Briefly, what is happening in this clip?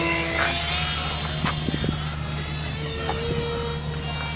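Radio-controlled model airplane's engine in flight, a thin, high buzzing drone that stays steady in level while its pitch slides slightly.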